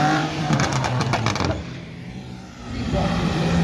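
Drift car engine at high revs, with a quick run of sharp cracks about a second in. The engine then falls away and quietens briefly before engine sound builds again near the end.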